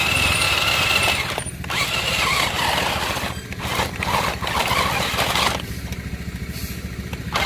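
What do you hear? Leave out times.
4x4 RC rock crawler toy truck's electric motor and gearbox whining as it crawls over broken concrete and brick.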